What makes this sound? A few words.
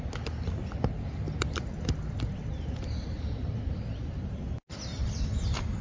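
outdoor ambience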